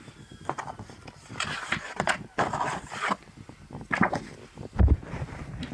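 Cardboard packaging and a softcover art book being handled: rustling and scraping as the book is slid out of its box, with scattered clicks, then a sharp thump about four and a half seconds in.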